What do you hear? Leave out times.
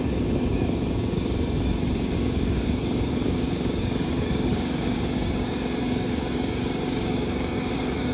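Engines running in a steady, unbroken drone with a constant low hum.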